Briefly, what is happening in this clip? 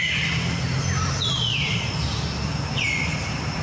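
Birds calling: many short, downward-sweeping chirps, repeated irregularly and overlapping, over a steady low rumble and a faint high, even whine.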